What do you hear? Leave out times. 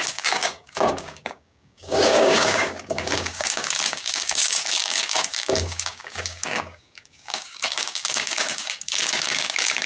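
Plastic wrappers of Treat Jim Jam biscuit packets crinkling in repeated bursts, with short pauses, as the packets are handled and laid in rows.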